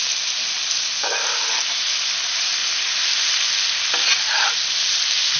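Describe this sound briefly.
Boiled mutton pieces frying and sizzling on a large iron tawa.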